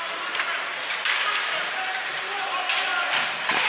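Ice hockey arena during play: a steady murmur of crowd chatter, with a sharp crack of stick on puck about a second in and a smaller knock just before the end.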